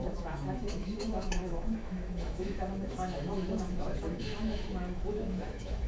lippstadt, lippischer hof, breakfast room
morning time in the hotel breakfast room. a conversation on the table near by
social ambiences/ listen to the people - in & outdoor nearfield recordings